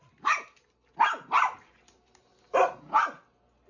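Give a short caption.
Small white fluffy dog barking.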